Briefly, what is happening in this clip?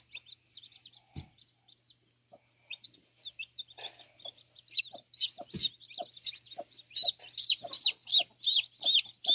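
Young chicks peeping in short high chirps, with a hen giving low clucks now and then.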